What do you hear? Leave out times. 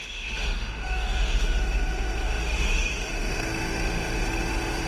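Go-kart motor running hard around a track, its pitch climbing and falling as the throttle opens and closes through the straights and corners, with a few brief squeals.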